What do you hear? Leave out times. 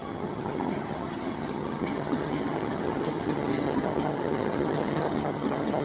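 Southeastern electric multiple-unit trains running close past a station platform.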